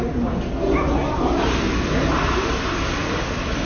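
Indistinct voices, too faint to make out, over a steady background hum and hiss.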